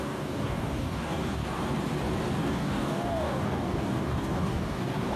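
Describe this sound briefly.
Ocean surf breaking and washing in a steady rush, with low wind rumble on the microphone.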